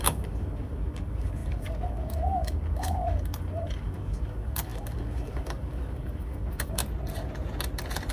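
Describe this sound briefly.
Scattered small metallic clicks and light rattles as harness ring terminals and their nuts are fitted by hand onto an auxiliary battery's terminal studs and run up finger tight, over a low steady background hum.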